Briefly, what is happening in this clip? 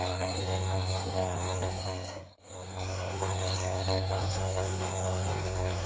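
Zoomlion crawler bulldozer working gravel: a steady low diesel engine drone, with the steel tracks squealing high above it on and off.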